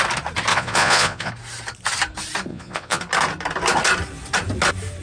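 Wooden slats of a roll-up camping tabletop clacking and knocking against each other and the folding metal frame as the top is unrolled and laid in place. It makes a run of irregular sharp clicks, with a denser clatter about half a second in and single loud knocks near three and a half and four and a half seconds in.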